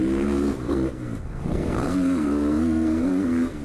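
Triumph TF 250-X motocross bike's 250 cc single-cylinder four-stroke engine revving under throttle. The sound breaks off briefly about a second in, and about two seconds in the revs fall and climb again.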